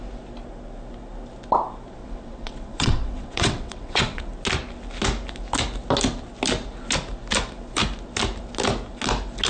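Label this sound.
slime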